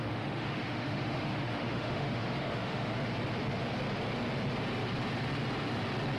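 SB-series rice mill running, driven by a belt from an electric motor, with milled rice streaming out of its discharge chute: loud, steady machine noise with a low hum.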